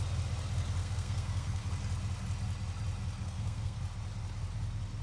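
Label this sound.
truck engine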